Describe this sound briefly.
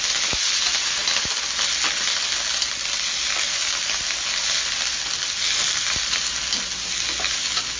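Broccoli sizzling loudly in hot oil and garlic in a wok as it is stir-fried, with the wooden spatula clicking against the pan now and then.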